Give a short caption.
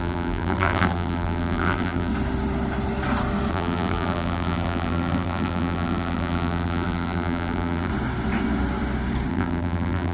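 CAT 312B excavator's diesel engine running steadily under work, with a steady hydraulic whine that shifts slightly as the boom and bucket move.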